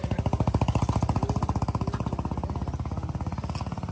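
An engine running close by with a fast, even throb, loudest about a second in and easing off a little after.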